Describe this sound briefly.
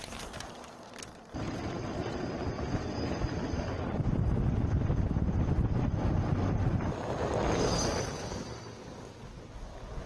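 Electric hub-motor quad bike riding along a gravel road.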